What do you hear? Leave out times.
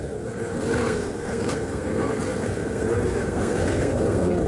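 Flies buzzing around a deer carcass, a faint wavering drone.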